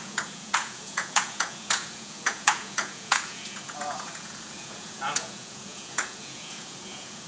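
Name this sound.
table tennis ball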